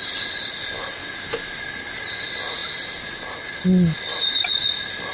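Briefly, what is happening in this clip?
Steady high-pitched chorus of tropical forest insects.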